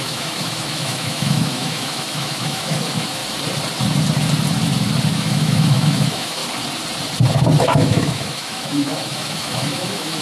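Food frying in hot oil, a steady sizzle, with a brief clatter about seven seconds in.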